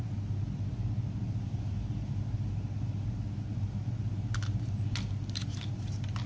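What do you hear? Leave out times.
A steady low hum throughout.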